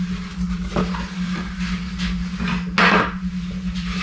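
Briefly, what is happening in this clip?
Knocks and light clatter of a shelf board and its brackets being handled and carried.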